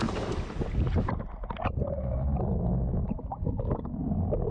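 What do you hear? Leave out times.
A prawn trap goes over the side of a small rowboat with splashing and wind noise.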